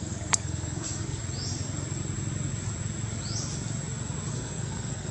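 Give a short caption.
Outdoor ambience: a steady low rumble under a constant high whine.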